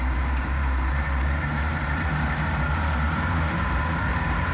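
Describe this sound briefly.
Dirt-track race vehicle's engine running steadily at racing speed, heard onboard, with only small rises and dips in pitch as it goes around the oval.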